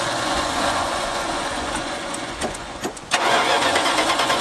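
1977 Dodge D150's starter cranking the engine over without it catching. The cranking stops for a moment about three seconds in, then starts again with an even chug-chug rhythm.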